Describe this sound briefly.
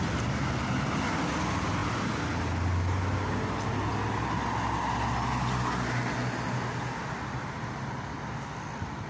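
Road traffic at a street: vehicles pass by over a steady low engine hum. The passes swell up and fade.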